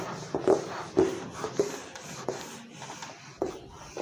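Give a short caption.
A whiteboard duster is being rubbed back and forth across a whiteboard, erasing marker writing in a series of short scraping strokes.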